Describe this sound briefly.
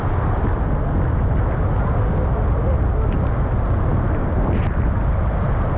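Athirappilly waterfall in monsoon flow, heard close to its base: a loud, steady rushing rumble of falling water.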